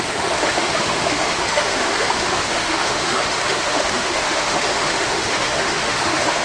Leona Heights park creek, towards the end of trail ---- Oakland
flat part towards the end of trail in Leona canyon, water just slowly floats down, before it gains the speed
Alameda County, California, United States of America